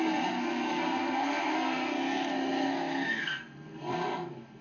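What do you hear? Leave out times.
An LS1 V8 held at high revs through a drag-strip burnout, rear tyres spinning. The engine note is steady with a slight waver.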